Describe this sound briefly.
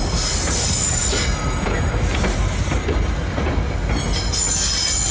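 CapeFLYER passenger coaches rolling past close by. Wheels clack over the rail joints.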